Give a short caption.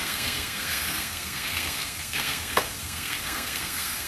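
Dry cured tobacco leaves rustling in repeated bursts as a bundle is swung up and carried.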